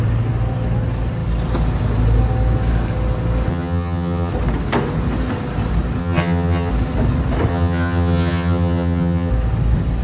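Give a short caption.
Sumitomo 210 hydraulic excavator's diesel engine running with a steady hum as it digs and loads a dump truck, mixed with the truck's engine. A few short knocks are heard along the way.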